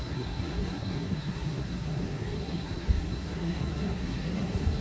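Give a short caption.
Cabin noise of a McDonnell Douglas MD-88 on the ground: the steady whine of its rear-mounted Pratt & Whitney JT8D turbofans over a low rumble.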